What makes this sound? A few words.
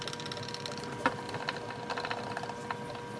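stir stick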